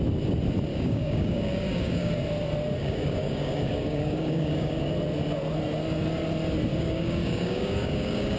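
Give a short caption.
Mazda MX-5's 1.8-litre four-cylinder engine pulling hard at track speed, its pitch climbing slowly through the revs, under a heavy rush of wind and road noise on the exterior microphone.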